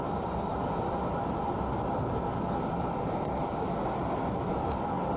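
Steady rumble of a railway carriage running at speed, heard from inside the coach, with two faint clicks near the end.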